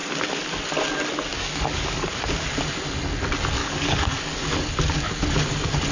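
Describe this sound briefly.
Trek Farley 5 fat bike riding over a dirt trail: a steady rumble of fat tyres on the ground, with frequent clicks and rattles from the bike as it goes over bumps.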